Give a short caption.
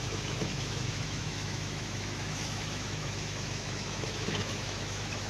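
Steady rush of water flowing and splashing into koi holding tanks, with a steady low hum underneath.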